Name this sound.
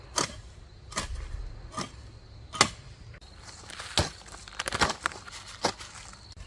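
hoe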